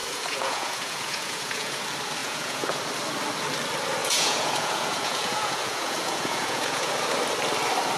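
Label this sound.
ambience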